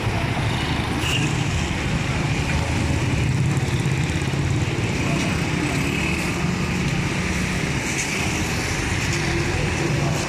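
Road traffic: engines and tyres of passing cars making a steady low rumble.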